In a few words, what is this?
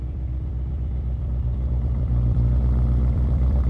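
car exhaust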